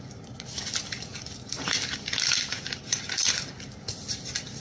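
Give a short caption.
A deck of oracle cards being hand-shuffled.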